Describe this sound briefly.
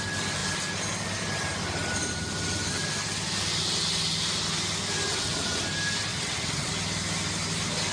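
Christ C100 rollover car wash running: the rotating side brushes and water spray working over a car, making a steady rushing noise over a low motor hum.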